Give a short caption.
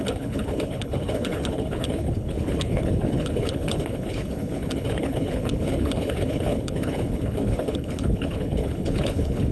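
Horse-drawn carriage rolling along a sandy trail behind a trotting horse.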